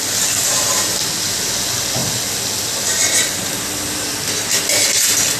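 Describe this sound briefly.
Perforated steel skimmer scraping and clinking against a metal kadhai as fried cauliflower pakoras are lifted out of the oil and drained, over a steady low sizzle of hot frying oil.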